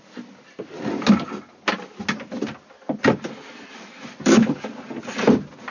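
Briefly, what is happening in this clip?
Plastic battery box being worked down into its compartment.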